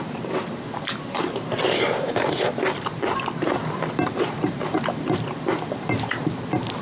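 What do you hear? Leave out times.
Close-up eating sounds: a mouthful of rice and chicken-feet gravy chewed with many small wet clicks and smacks, broken by three louder spells of crunching and slurping.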